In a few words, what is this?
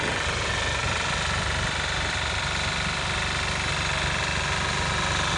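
diesel engine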